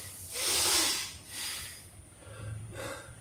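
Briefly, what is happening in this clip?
A man breathing hard, catching his breath after a set of six-count burpees: about four heavy breaths.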